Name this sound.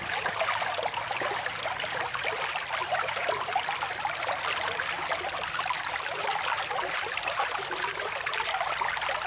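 stream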